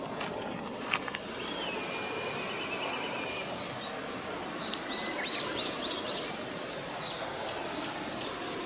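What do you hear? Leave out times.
Outdoor ambience: birds chirping over a steady rushing noise.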